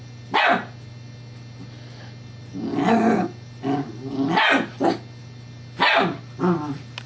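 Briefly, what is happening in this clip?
Scottish terrier puppy barking.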